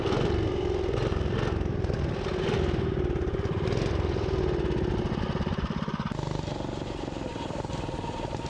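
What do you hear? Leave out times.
Mini bike's small engine running steadily at high throttle, with wind rushing over the microphone as the bike speeds along.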